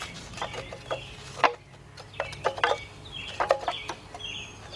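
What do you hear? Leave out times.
Scattered sharp metal clinks and knocks as a steel flywheel is handled and lined up against an engine's crankshaft flange. A bird calls over it with short notes, repeated again and again.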